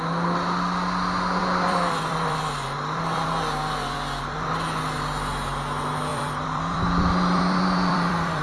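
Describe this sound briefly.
An electric power tool's motor running with a steady hum.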